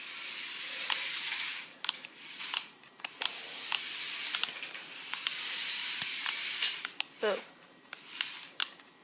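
A small remote-control toy stunt car's electric drive motors whir high in two long spurts as it runs on a concrete floor. Sharp clicks and knocks are scattered throughout.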